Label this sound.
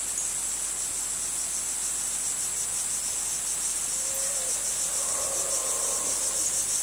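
cricket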